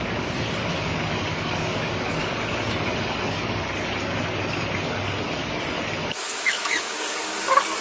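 Butter sizzling as it melts in a hot aluminium pot, a steady hiss. About six seconds in, the sound changes abruptly to a thinner, higher hiss with a few short chirps.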